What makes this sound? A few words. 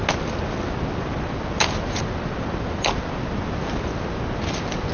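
chainmail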